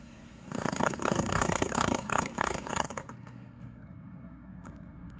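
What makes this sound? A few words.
jackhammer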